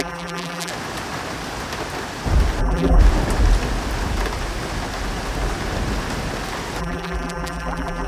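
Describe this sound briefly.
Heavy rain pouring down steadily, a gully washer.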